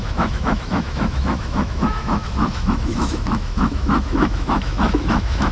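Bee smoker's bellows pumped over and over, puffing smoke in short hissing bursts about three times a second into a wild bee nest hole in the ground to calm the bees.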